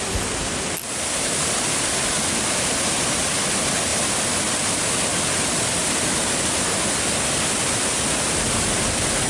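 Steady rushing hiss of a waterfall, falling water heard close to the microphone, with a brief click about half a second in.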